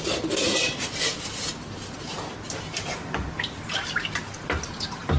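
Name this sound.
water pouring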